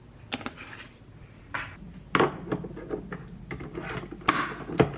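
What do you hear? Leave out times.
Clicks and knocks of a coffee machine being loaded and a glass set under its spout.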